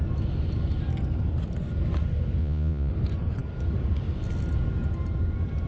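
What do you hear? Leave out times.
Steady low rumble of wind buffeting an outdoor microphone, with a few faint clicks.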